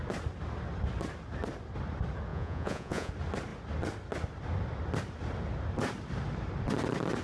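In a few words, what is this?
fireworks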